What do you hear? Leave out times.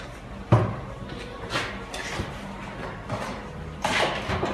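Knocks and short clatters of hand work in a repair shop.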